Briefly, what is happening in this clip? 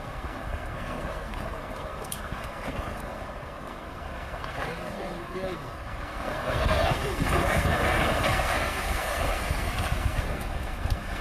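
Fast river current rushing steadily, with wind buffeting the microphone.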